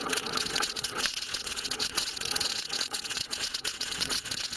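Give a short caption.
Bicycle on the move, heard from a camera clipped to the bike.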